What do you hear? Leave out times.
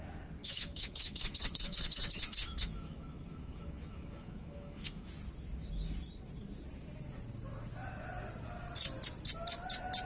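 Velvet-fronted nuthatch calling.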